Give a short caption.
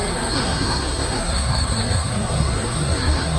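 RCTimer RCT800 hexacopter in flight: six Sunnysky 600 kV brushless motors spinning 13x6.5 carbon-fibre props, a steady multi-rotor drone made of several held tones with a thin high whine over it.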